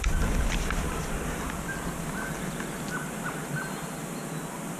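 A few clicks and one sharp knock in the first second, then faint, short, high squeaky chirps repeating, at times about two a second.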